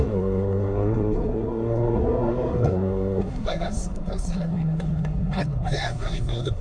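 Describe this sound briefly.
Big-turbo 2.0-litre four-cylinder VW Golf R engine heard from inside the cabin, accelerating hard with the revs climbing and dropping at three quick DSG upshifts.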